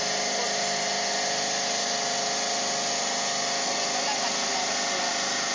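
Bridge saw's electric motor and water-cooled diamond blade running steadily through a porcelain slab in a wet cut, a loud, even whine with no breaks.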